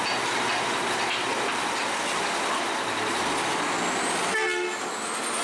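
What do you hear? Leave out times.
Front-loader garbage truck's engine running steadily and loudly.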